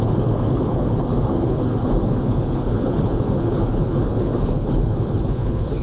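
Steady low rumble inside a car's cabin as the car drives slowly: engine and road noise. A short pitched sound comes near the end.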